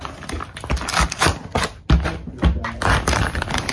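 Clear plastic film sealing a plastic food tray being cut open and peeled back: a busy run of crinkling and crackling with sharp clicks, louder in the second half.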